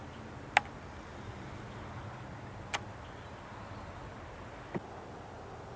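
A steady low hum with three sharp clicks about two seconds apart, the first the loudest.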